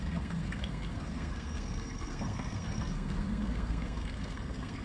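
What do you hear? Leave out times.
Small garden waterfall, a thin stream of water trickling and splashing steadily into a pond.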